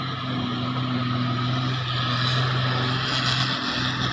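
Diesel engine of a dump truck running steadily as it drives along a dirt haul road, with a rushing hiss that grows from about halfway through.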